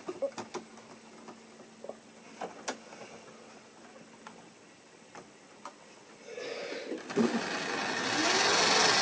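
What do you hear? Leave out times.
OO-gauge model train running past on sectional track: the electric motor whines with a wavering pitch over the rumble of wheels on the rails.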